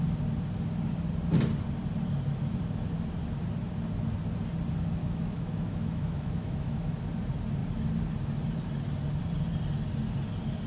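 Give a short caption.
Steady low background hum.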